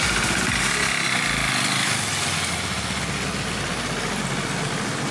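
KTM Duke 390's single-cylinder engine running as the motorcycle pulls away and rides off.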